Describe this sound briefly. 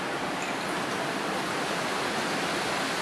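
Steady, even background hiss with no rhythm or distinct events. The quiet brushwork on paper is not picked out.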